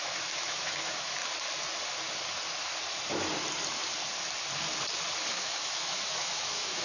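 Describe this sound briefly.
Coconut-milk murukku deep-frying in hot oil.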